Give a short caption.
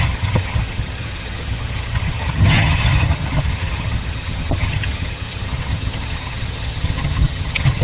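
Low rumble of handling and movement on the action camera's microphone.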